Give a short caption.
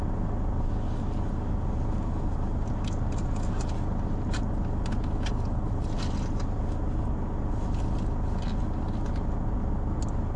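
Car engine idling steadily while the car sits stationary, heard from inside the cabin as a constant low rumble.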